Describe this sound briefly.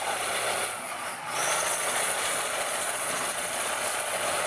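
Case IH 956 XL tractor's six-cylinder diesel engine running steadily under load while pulling a reversible plough through mud.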